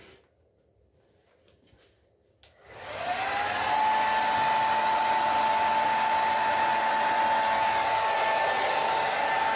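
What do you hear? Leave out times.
A few faint clicks.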